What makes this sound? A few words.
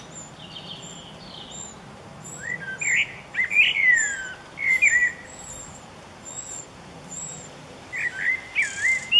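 wren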